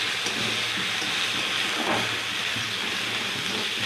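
Spice paste sizzling steadily in hot oil in a metal kadai while being stirred and fried down, with a metal spatula scraping the pan briefly about two seconds in.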